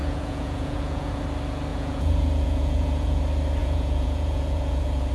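Low steady rumble of road traffic, growing louder about two seconds in and holding there.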